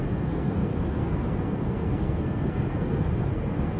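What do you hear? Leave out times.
Cabin noise of a Boeing 787-9 Dreamliner in flight: a steady, low rush of engine and airflow heard from inside at a window seat.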